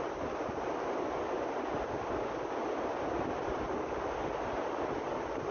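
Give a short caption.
Steady wind blowing across the microphone in a low, fluttering rumble, over the even wash of ocean surf.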